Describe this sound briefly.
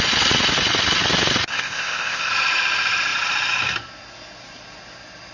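Gouge cutting the outside of a wooden bowl blank spinning on a Record Power Coronet Herald lathe.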